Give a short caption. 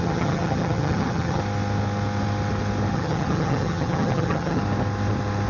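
25 hp outboard motor on a light aluminum jon boat running steadily at cruising speed.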